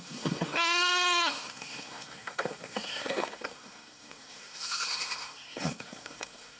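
Three-week-old miniature goat kids bleating: one long, loud bleat about a second in, then two shorter, fainter bleats. A single knock comes near the end.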